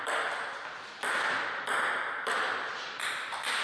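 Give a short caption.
Celluloid-type table tennis ball struck back and forth by rubber-faced paddles and bouncing on the table.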